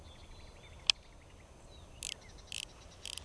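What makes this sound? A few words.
outdoor ambience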